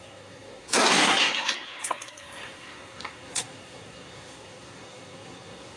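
A single shot from an AR-15 rifle in 5.56 NATO about a second in, trailing off over half a second. A few smaller sharp clicks and knocks follow over the next two and a half seconds.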